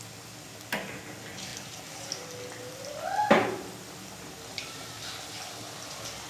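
Vegetable pakoras deep-frying in hot oil: a steady sizzle with scattered crackles. Two knocks, the louder about three seconds in, just after a short rising tone.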